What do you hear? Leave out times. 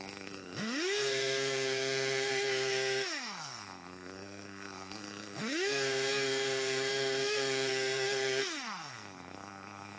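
Two-stroke chainsaw switching between idle and full throttle.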